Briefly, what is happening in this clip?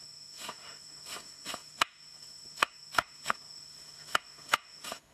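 Knife chopping green onions on a wooden cutting board: sharp, irregular knocks, sometimes in quick runs.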